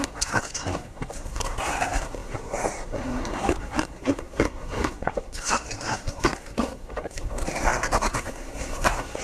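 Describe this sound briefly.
Close-miked biting and chewing of a block of shaved ice dipped in passion fruit juice: a dense run of crisp, crackling crunches.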